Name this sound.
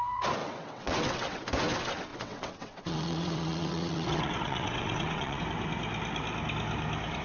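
truck engine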